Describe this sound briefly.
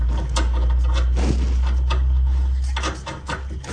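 Hand tools and new metal hardware clicking and clattering as a sway bar link's lock nuts are fitted, a scatter of short irregular knocks over a low steady rumble.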